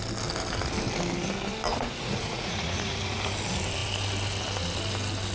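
Whole garlic cloves frying in foaming oil and balsamic vinegar in a pan, a soft, steady sizzle. A single short clink about one and a half seconds in.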